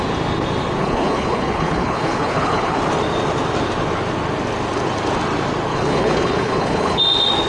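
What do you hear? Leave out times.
Scooter riding along a town road: steady engine, tyre and wind noise with passing traffic. A short high-pitched tone.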